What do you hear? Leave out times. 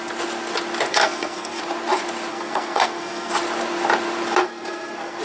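Hands handling the plastic casing of a vintage portable radio cassette player: a series of separate clicks and knocks, about eight in all, some in quick pairs.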